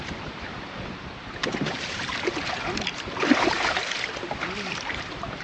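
Wind and small waves lapping against the side of a bass boat, with a few short knocks and splashes at the boat's side, the loudest about three and a half seconds in.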